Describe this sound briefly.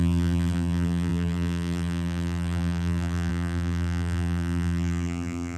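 Stand-on lawn mower engine running steadily while mowing.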